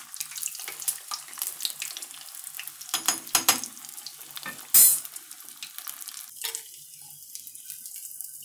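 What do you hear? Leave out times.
Hot oil sizzling and crackling, a dense spatter of small pops, as a breadcrumb-coated chicken drumstick deep-fries in a pot.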